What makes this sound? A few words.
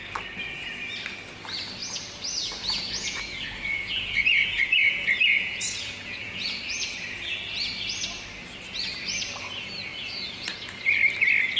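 bird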